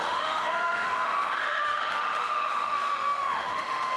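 High-school audience cheering and screaming, many high-pitched voices overlapping in a steady loud din.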